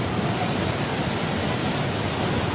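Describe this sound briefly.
Raging muddy floodwater rushing through a flash flood: a loud, steady, unbroken rushing noise.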